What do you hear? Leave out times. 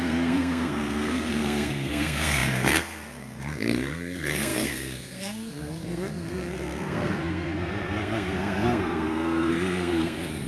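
Motocross bike engines revving up and down as they ride the dirt track, the pitch rising and falling repeatedly through throttle and gear changes.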